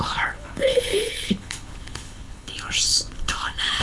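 Clear plastic bag of yarn skeins rustling and crinkling with scattered small clicks as it is handled, with a brief soft murmur of a voice about a second in.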